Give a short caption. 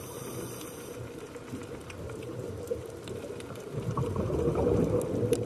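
Scuba diver breathing through a regulator underwater.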